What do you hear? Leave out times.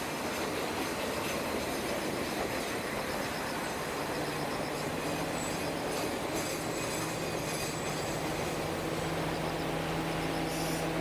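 JR Kyushu KiHa 147 diesel railcar pulling into the station and stopping.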